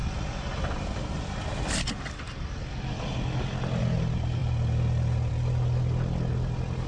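Toyota Hilux driving over a rough dirt track, heard from a camera mounted on the outside of its body: a steady engine rumble with road and tyre noise and a sharp knock about one and a half seconds in. The engine note grows heavier about halfway through.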